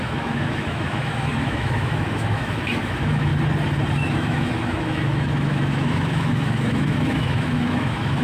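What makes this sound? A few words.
vehicle engine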